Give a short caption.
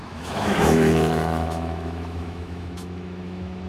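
Maserati 3500 GT's 3.5-litre twin-cam straight-six accelerating.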